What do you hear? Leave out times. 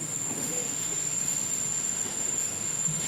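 Steady high-pitched insect drone, crickets or similar, with faint rustles and a few soft clicks.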